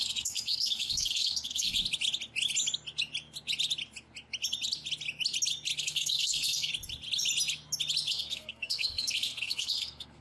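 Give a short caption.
A group of European goldfinches chattering in bouts of rapid, high-pitched twittering calls, with short pauses between the bouts.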